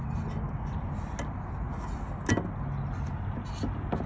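A single sharp plastic click about two and a half seconds in, with a few fainter ticks, as the fuel-cap tether's clip is pushed into its hole in the fuel door. A steady low rumble runs underneath.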